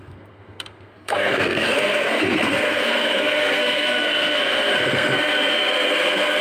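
Electric hand mixer switched on about 1.1 s in after a few handling clicks, then running steadily with a constant whine as its beaters whip chilled cream in a bowl.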